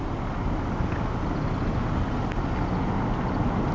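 Steady rushing of a car driving through a torrential downpour: heavy rain beating on the flooded road and the tyres hissing through the water.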